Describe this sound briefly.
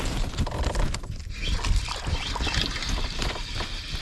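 Steady rumbling wind and water noise on a fishing kayak.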